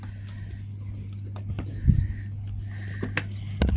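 A few sharp clicks and knocks of a door handle and lock being worked as a glazed door is opened, over a steady low hum; the loudest clicks come about two seconds in and near the end.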